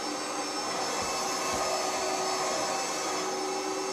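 Oreck Halo upright vacuum cleaner running steadily on high with its brush roll switched off: an even rush of air under a steady high-pitched motor whine. A couple of soft bumps a little over a second in.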